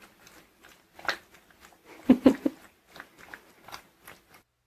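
A pet eating close by: irregular wet chewing and smacking, louder for a moment about two and a half seconds in, stopping abruptly near the end.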